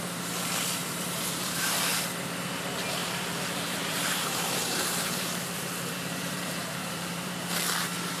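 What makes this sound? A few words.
fire hose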